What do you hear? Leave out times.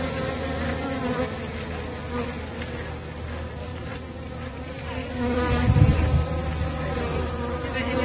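Honeybees buzzing as they fly around and forage on saguaro cactus flowers, a steady faint hum.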